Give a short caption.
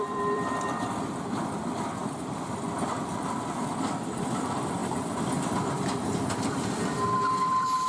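A motor freight tram towing a Ganz Millennium Underground trainset rolls along tram rails, its wheels rumbling and clattering.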